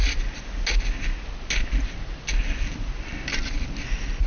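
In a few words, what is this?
footsteps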